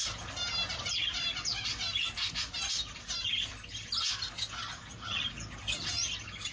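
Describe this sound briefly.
A mixed flock of aviary birds, finches and Bourke's parakeets, chirping continually: many short high calls overlapping, with a sharp click now and then.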